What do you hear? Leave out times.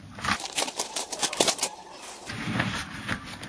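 Padded paper mailer envelope and paper packaging handled by hand.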